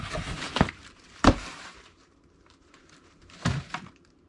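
Cardboard shipping box being lifted and moved, its flaps and the plastic wrapping inside rustling and scraping, with a sharp knock about one and a half seconds in and another short rustle near the end.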